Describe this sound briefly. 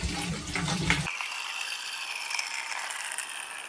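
Gasoline pouring from a large plastic gas can's spout into a small plastic gas can, a faint steady trickle of liquid filling the can.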